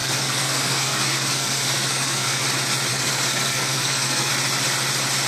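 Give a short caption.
A seed-cleaning gravity table running steadily as soldier beans feed onto its deck. It makes a constant machine hum with an even hiss over it.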